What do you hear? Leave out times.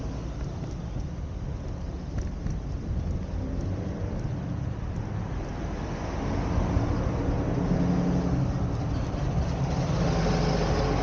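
Road traffic.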